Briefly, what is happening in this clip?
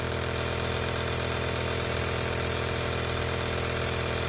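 Home compressor nebulizer running: its electric air compressor gives a constant hum, steady in pitch and level throughout.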